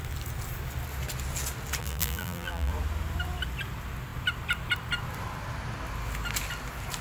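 Chickens clucking: a few short, high calls about two seconds in and a quick run of four or five near the middle, over a steady low rumble. A sharp click a little before the first calls is the loudest sound.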